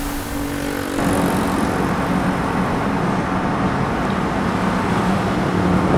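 Steady outdoor background rumble with a low hum, cutting in suddenly about a second in and running on evenly.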